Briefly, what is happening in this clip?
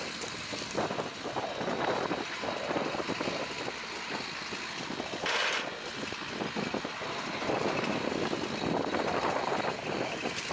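Tracked excavator's diesel engine running while its grab drags felled hazel coppice stems out of a hedgerow, the brush crackling and rustling throughout, with a few sharper snaps of breaking wood.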